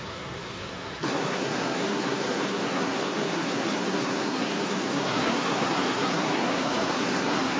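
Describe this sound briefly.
Steady rush of water pouring over rocks and deadfall in a creek running at high water.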